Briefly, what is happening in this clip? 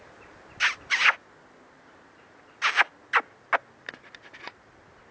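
Vulture giving short, sharp woof-like calls that sound like a dog barking.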